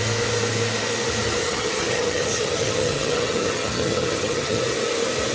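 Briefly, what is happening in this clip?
Handheld electric hair dryer running steadily, a constant whine over the rush of air, as it blow-dries a dog's thick coat.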